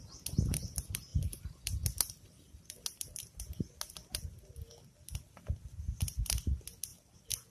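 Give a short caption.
Open wood fire of dry sticks and branches crackling, with many sharp, irregular pops and snaps as it blazes.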